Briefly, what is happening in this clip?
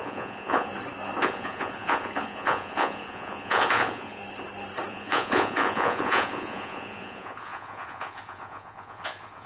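Beko Eco Care WMA 1510 W washing machine on a 60 °C eco wash, its drum tumbling a sudsy load: the motor hums steadily under irregular sloshing and slapping of wet washing.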